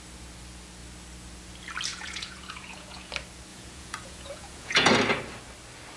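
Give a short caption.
Water poured and dripping, with metal ritual vessels and a cup clinking now and then, as the haoma cup is rinsed in ritual purification.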